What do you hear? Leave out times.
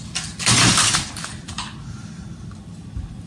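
Thumps and knocks of a boy in football shoulder pads and helmet crashing into a padded chair cushion.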